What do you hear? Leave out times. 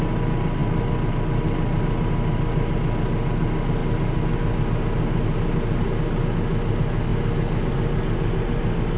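Steady, unbroken drone of farm machinery engines heard from inside a tractor cab, with a sugarcane harvester cutting and its elevator loading a haul-out bin alongside.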